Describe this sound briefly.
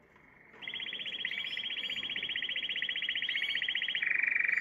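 Canary singing.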